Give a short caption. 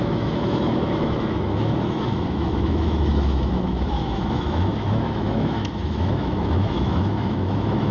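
Yamaha snowmobile engine running steadily while the machine travels over snow and lake ice.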